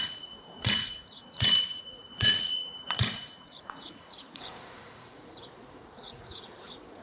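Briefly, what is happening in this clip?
Water running from a samovar tap into a glass teapot.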